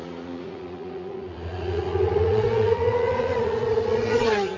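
Superbike exhaust at high revs. It grows louder from about one and a half seconds in with its pitch slowly rising, then the pitch drops sharply near the end as the bike passes by.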